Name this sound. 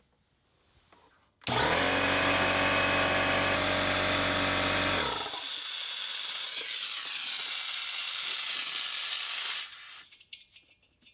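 air compressor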